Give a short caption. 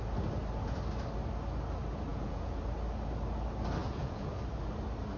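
Alexander Dennis Enviro500 MK2 double-decker bus's Euro 3 diesel engine and drivetrain running as the bus drives, heard from inside the lower deck. It is a steady low rumble with a faint hum and scattered clicks and rattles.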